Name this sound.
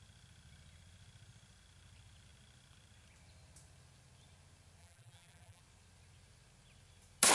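rifle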